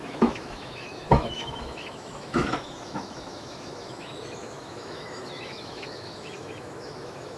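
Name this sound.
kitchen tap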